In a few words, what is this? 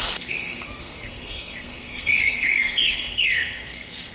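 frying oil, birds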